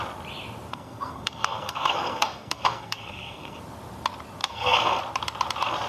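Small electric motor and gearbox of a toy RC dump truck whirring in short runs as it drives back and forth across a wooden tabletop, loudest about four and a half seconds in, with sharp clicks scattered throughout.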